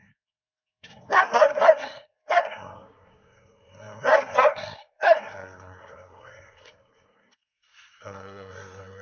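A large dog barking deeply in short runs of two or three barks, then growling low and steadily near the end: warning barks and growls, teeth bared.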